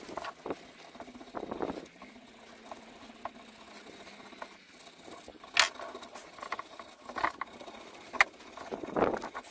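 Clear plastic film crinkling and crackling as it is peeled by hand off a carved wooden column. The sound comes in scattered rustling bursts, with a few sharp clicks.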